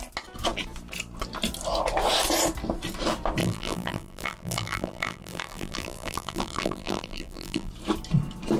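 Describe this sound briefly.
Close-miked eating sounds: a wooden spoon scraping and tapping fried rice off a ceramic plate, and chewing of ham-and-vegetable fried rice with flying fish roe, full of many small crunchy clicks.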